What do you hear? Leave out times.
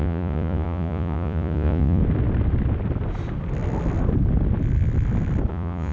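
Loud, steady buffeting of the airflow on the microphone of a harness-mounted GoPro during paraglider flight: a deep rumble of wind noise, swelling and easing a little.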